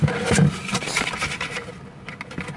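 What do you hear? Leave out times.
Hands taking apart the plastic housing of a 3D printer.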